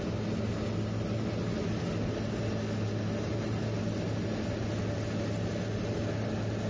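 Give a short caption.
Kitfox light aircraft's engine and propeller running steadily in level cruise, heard from inside the cockpit as a constant low drone with no change in pitch.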